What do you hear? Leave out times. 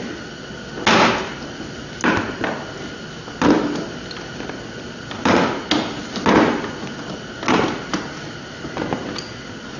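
Hand tool working the 10 mm seat bolt on a dirt bike: about ten sharp, irregularly spaced clicks and knocks of metal against the bolt and plastic bodywork.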